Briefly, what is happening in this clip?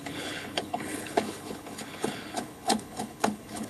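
Phillips screwdriver turning out the small screws on a Honda EU2000i generator's carburetor.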